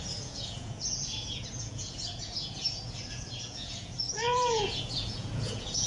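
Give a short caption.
Outdoor background of small birds chirping over a low steady rumble.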